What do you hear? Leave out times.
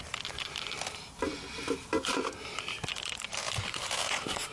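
Hands taking apart an outdoor security light fixture: scattered clicks, scrapes and rattles of its plastic and metal parts.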